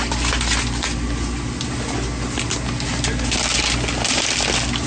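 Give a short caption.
Grocery store ambience: a steady low hum.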